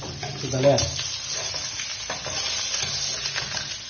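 Pork short rib searing in hot melted butter in a pan, sizzling steadily, with a few clicks of metal tongs against the pan as the meat is turned.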